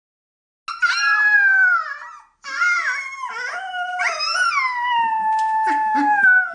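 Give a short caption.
A husky-type puppy howling: a string of long, high, wavering howls with short breaks between them.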